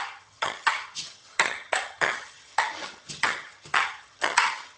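Table tennis rally: the ball clicking back and forth off the paddles and the table, about a dozen sharp pings with a short ring, two to three a second.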